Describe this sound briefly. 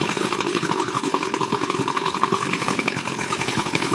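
70 hp Johnson outboard motor running on a test stand with its propeller out of the water, cooled by a garden hose. It idles steadily.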